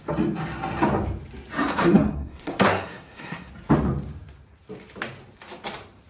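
Irregular knocks, clunks and scrapes of a cast iron stove being worked by hand into a fireplace, about seven or eight separate hits.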